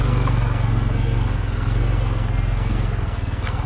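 Motorcycle engine running steadily as the bike is ridden along a rocky dirt trail, getting slightly quieter toward the end.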